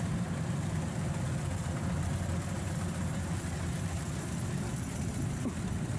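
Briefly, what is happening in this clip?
Kubota rice combine harvester running steadily while cutting rice: a loud, even diesel engine hum mixed with the clatter and whirr of the cutting and threshing machinery.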